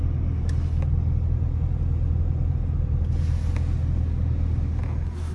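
Steady low rumble of a Corvette driving, engine and road noise heard from inside the cabin. A single sharp thump comes near the end.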